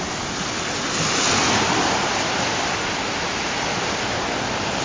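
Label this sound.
ocean waves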